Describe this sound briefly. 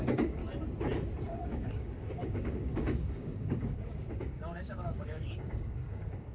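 Running noise inside an E353-series limited express train: a steady low rumble with the clack of the wheels over rail joints.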